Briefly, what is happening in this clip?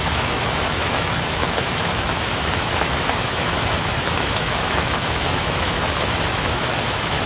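Steady rain falling, an even hiss throughout.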